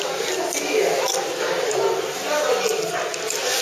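Soft background voices and room sound with a few small clicks, as a steel dental elevator levers a root tip out of the jaw.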